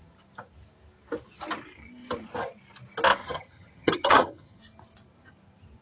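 Footfalls and clunks on a ladder as a person climbs down it: a run of irregular knocks, the loudest coming about two and a half to four seconds in.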